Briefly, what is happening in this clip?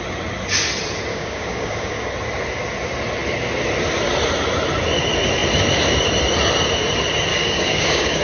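Class 450 Desiro electric multiple unit pulling away and accelerating, its wheels and motors growing louder as the carriages run past.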